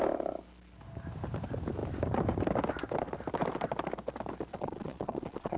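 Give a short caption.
Horses galloping on dirt.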